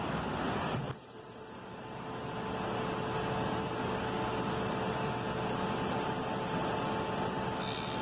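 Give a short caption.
Spindle shaper running steadily with a constant whine while a curved trim piece is fed past its cutter head, guided by a bearing riding on a screwed-on template.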